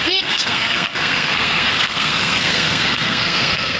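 Steady street traffic noise, with a short vocal sound about a third of a second in.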